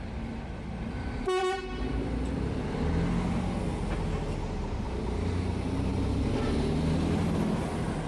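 A vehicle horn gives a short double toot about a second in, the loudest sound. A coach's engine runs underneath and swells as the bus drives slowly past.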